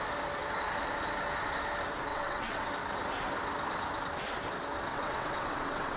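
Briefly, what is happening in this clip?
Steady mechanical rushing noise with a few sharp clicks scattered through it.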